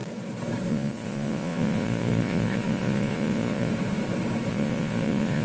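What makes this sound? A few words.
wind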